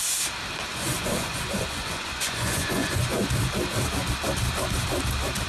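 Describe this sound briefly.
Wax crayon rubbed back and forth on thick paper in quick strokes, colouring in a broad patch.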